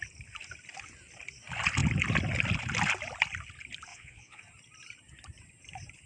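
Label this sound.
water splashing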